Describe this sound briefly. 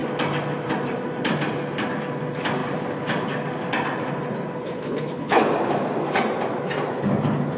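Workshop assembly noise: scattered metallic clicks, clinks and knocks from hand work on metal parts, over a steady machine hum.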